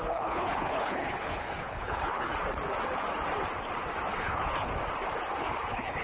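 Steady rush of water along the hull of a sailing yacht under way, with gusty wind rumbling on the microphone.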